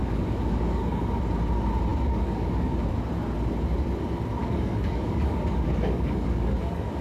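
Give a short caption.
SMRT C151 metro train running at speed, heard from inside the carriage: a steady rumble of wheels on rail and running gear.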